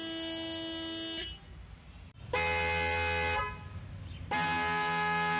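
Tata Tiago's original single-tone electric horn sounds once for about a second and a half. Then newly fitted Hella twin-tone horns sound twice, each for about a second, louder and fuller with two pitches together.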